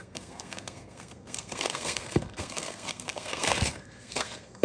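Crumpled newspaper packing crinkling and rustling as it is pulled by hand out of a cardboard box, with a few sharper crackles.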